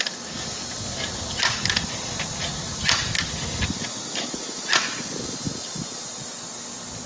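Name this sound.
air rifle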